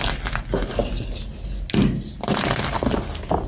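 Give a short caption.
Soft blocks of magnesium carbonate gym chalk being crumbled and crushed by hand.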